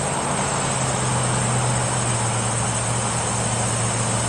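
Steady chorus of insects chirring, over a continuous low hum.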